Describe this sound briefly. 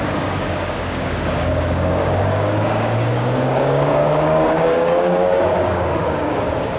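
Supercar engines accelerating through the gears in a run of short clips, each a loud engine note that climbs in pitch.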